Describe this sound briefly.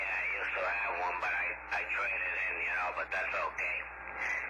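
A man's voice received over a CB radio on lower sideband, thin and cut off above and below like a radio speaker, over a background hiss; the S-meter shows a strong incoming signal.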